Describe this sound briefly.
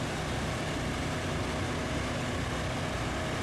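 Engine-driven pressure washer running steadily, with the hiss of its high-pressure water spray over a low engine hum.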